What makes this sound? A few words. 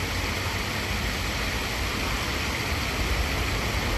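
wind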